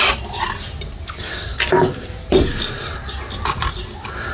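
A hand screwdriver and the metal cover of a Clarkston II ceiling fan's motor housing being worked as the cover's last screw comes out. A short scraping rasp opens the sound, two sharp clicks follow about one and a half and two and a half seconds in, and then comes quieter handling of the housing.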